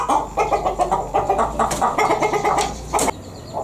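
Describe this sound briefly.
A hen cackling: a fast run of clucks broken by four loud drawn-out squawks, the 'petok-petok' cackle typical of a hen that has just laid an egg.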